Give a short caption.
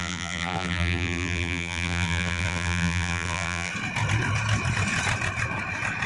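Diesel engines of a JCB 3DX backhoe loader and a farm tractor running under working load, a low rumble that swells and eases.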